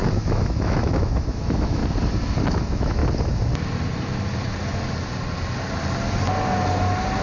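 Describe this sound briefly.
Ski-Doo Skandic SWT 900 ACE snowmobile's three-cylinder four-stroke engine running while under way, heard from the rider's seat.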